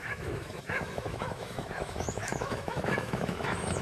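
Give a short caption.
Loose horses galloping across a dry dirt paddock: dull, uneven hoofbeats on the ground.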